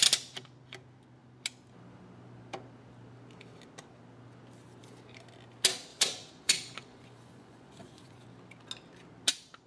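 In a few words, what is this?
hand tools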